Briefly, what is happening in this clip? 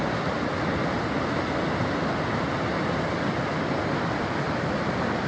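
Snow-fed mountain creek rushing and cascading over rocks, a steady rush of water.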